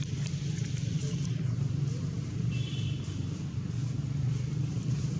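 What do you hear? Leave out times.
Steady low engine hum from a running motor.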